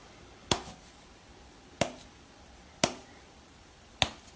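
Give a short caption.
A cat's paw slapping at a person's hand.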